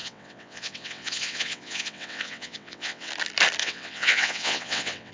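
Foil wrapper of a trading card pack being crinkled and crumpled in the hands: a run of irregular crackles, loudest about three and a half to four and a half seconds in.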